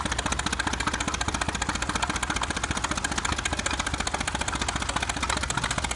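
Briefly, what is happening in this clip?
Engine of a 1919 Blackstone crawler tractor running steadily with a rapid, even exhaust beat while the crawler is driven on its tracks.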